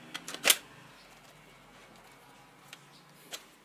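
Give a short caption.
Hard plastic clicks and knocks as an old DeWalt XRP 18V cordless drill and its battery charger are handled and set down on a work surface.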